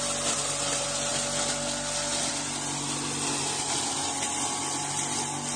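Electric straw crusher (a hammer-mill type drobilka with a 3 kW, 3000 rpm, 220 V motor) running steadily as dry straw is fed in and shredded through its large screen. A constant motor hum sits under a dense hiss of chopped straw blowing out of the chute.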